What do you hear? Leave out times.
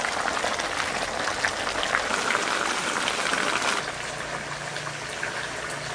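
A large pan of lamb broth boiling hard over a fire, bubbling steadily, with scattered clinks of a metal spoon and ladle against the pan as it is stirred.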